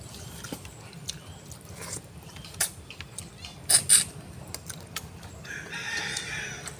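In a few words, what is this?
rooster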